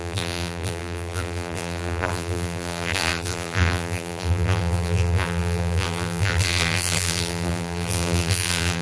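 Light clicks and scrapes of a fork and plates on a table as children eat, scattered irregularly. A steady low hum runs underneath and gets louder about four and a half seconds in.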